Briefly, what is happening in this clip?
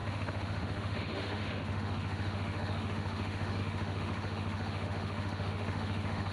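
Motorboat engine running steadily at cruising speed, a constant low drone with no change in pitch.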